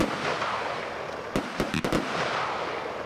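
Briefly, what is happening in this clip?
A 100-shot consumer fireworks cake (Fireworksforall 'Fire Fighters') firing its shots in quick succession. There are about nine sharp reports in clusters of two or three, with the steady noise of the bursting stars in between.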